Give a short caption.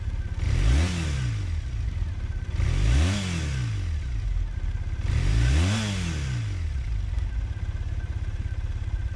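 2014 Triumph Thruxton 900's air-cooled parallel-twin engine idling steadily at about 1,000 rpm.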